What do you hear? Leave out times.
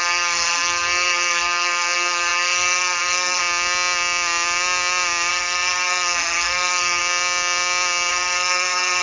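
McCoy 19 two-stroke model glow engine running steadily on nitro-free fuel, swinging a 9x4 propeller at about 10,500 rpm: a loud, even, high-pitched buzz.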